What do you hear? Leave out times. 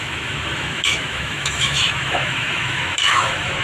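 Metal spatula clicking and scraping against a metal wok while vegetables and shrimp are stir-fried, over a low sizzle.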